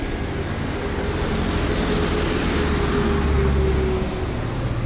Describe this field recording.
Walking on the road, Traffic sound, The town, Bird calls